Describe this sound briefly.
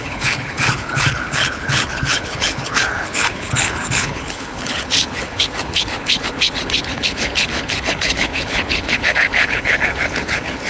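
Large knife sawing through a big trevally behind the head on a wooden chopping block.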